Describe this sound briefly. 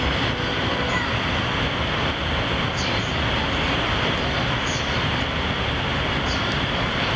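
Loud, steady railway-station platform noise around a standing EF510 electric locomotive: an even rushing hum from the locomotive and station.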